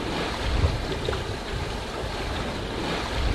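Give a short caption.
Waves washing around a sailing yacht under way in a rolling sea, with wind.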